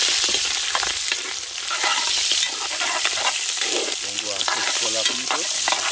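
Food frying in hot oil over an open fire: a steady sizzle with many small crackles and pops.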